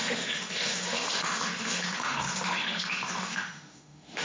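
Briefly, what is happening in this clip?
Water rushing out of newly installed hot and cold supply pipes through a hose into a plastic bucket, flushing installation debris and dust out of the pipework before the shower mixer is fitted.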